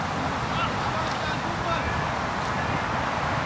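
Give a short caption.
Wind rumbling on the microphone.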